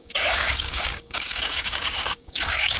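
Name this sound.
razor honing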